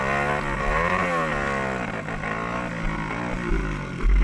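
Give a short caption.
A small 125–200 cc dirt bike engine, heard from on board, revving up and down again and again as it is ridden hard round a dirt track. There are low thumps of wind on the microphone.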